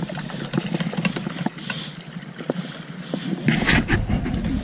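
Shimano Nasci 4000 spinning reel being cranked, with scattered clicks of rod and reel handling and one louder brief rustle a little under four seconds in.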